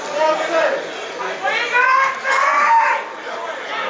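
Speech only: raised voices calling out, loudest in a stretch about two to three seconds in.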